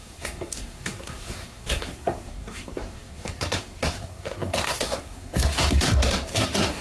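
Footsteps on a wooden floor and handling noise from a handheld phone: irregular light knocks and clicks. A louder cluster of bumps with a low rumble comes about five and a half seconds in.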